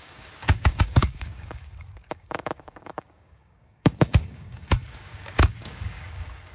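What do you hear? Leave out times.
Fireworks display shells firing from racks of mortar tubes at close range: sharp reports in quick clusters of several, each group trailing off in a fading rushing hiss, with brief lulls between.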